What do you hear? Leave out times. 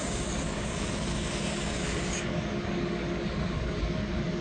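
ICE 3 (class 403) high-speed electric train pulling slowly out of the station, a steady drive hum over wheels rolling on the track.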